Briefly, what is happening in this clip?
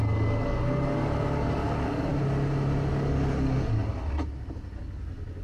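Off-road vehicle's engine running and revving.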